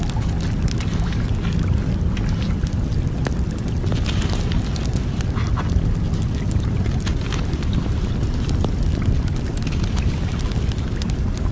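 Wood fire crackling, with many irregular sharp pops and snaps over a steady low rushing sound.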